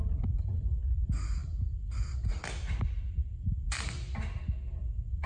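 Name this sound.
welder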